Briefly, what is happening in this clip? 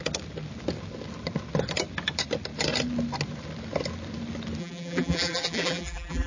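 Metal clicks, clinks and rattles from handling flare-nut fittings and an adjustable wrench while a copper refrigerant line set is threaded onto a mini-split head unit.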